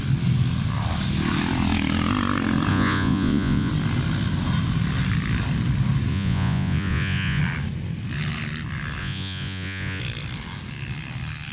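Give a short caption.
Motocross dirt bike engines running and revving as the bikes race round a dirt track, the pitch rising and falling through the gears and over jumps.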